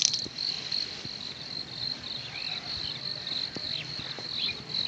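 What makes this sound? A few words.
water tap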